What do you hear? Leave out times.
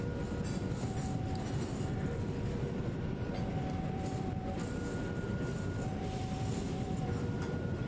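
Empty container flat wagons rolling slowly past, a steady rumble of steel wheels on rail with scattered clicks.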